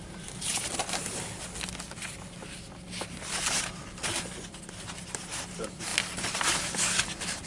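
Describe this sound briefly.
Comic books in plastic sleeves being handled and flipped through: soft, scattered paper and plastic rustles over a steady low hum.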